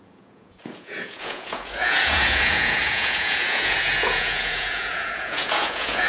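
Red liquid poured in a stream onto a man's head and splashing over him and the table, starting about one and a half seconds in and running on as a steady splashing hiss.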